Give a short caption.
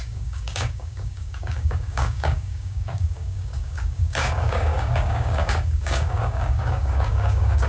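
Plastic ball rattling around a Catit circular track toy as kittens bat at it, with scattered sharp plastic clacks.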